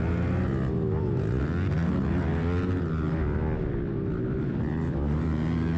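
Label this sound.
motorcycle engine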